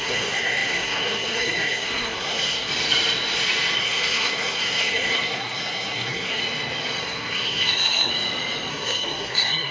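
Wheels of an R160A subway train squealing on the rails as it runs away down the tunnel: several high, steady, whistling tones over the running rumble.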